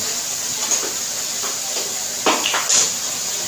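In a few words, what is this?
frying pan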